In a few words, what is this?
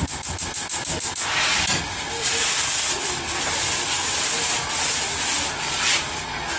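cooktop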